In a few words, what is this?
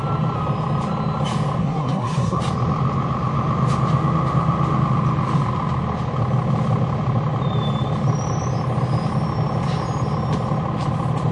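bus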